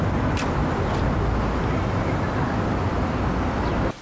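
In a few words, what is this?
outdoor ambience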